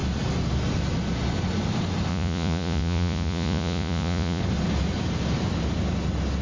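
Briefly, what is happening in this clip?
A C-130's four Allison T56 turboprop engines and propellers droning steadily in cruise flight, heard inside the flight deck: a deep, even drone with a hiss over it.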